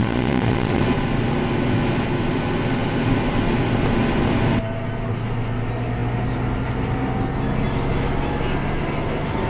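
Claas Arion 650 tractor's six-cylinder diesel engine running steadily on the road while towing a silage trailer, with road and wind noise. About five seconds in, the sound changes abruptly to the duller engine hum heard from inside the cab.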